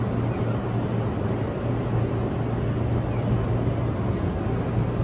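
Steady background noise of a covered tram platform: a constant low hum under an even rumble, with nothing standing out.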